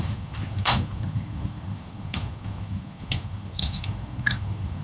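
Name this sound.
lock parts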